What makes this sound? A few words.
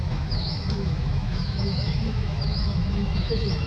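bird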